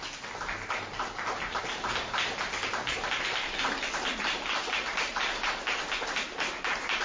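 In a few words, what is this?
applause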